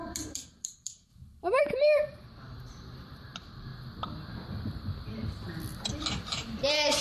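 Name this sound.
dog call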